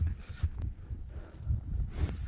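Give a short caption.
Wind buffeting a ski camera's microphone during a downhill run, a low rumbling rush that swells and fades, with skis hissing and scraping over the snow in the louder surges.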